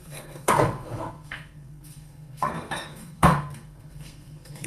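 A cooking pot and a plate clanking and clinking as they are picked up off the counter. There are a few sharp knocks, the loudest about a second in and about three and a half seconds in.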